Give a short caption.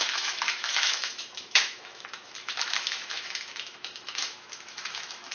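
Gloved hands handling small metal hydraulic-pump valve parts.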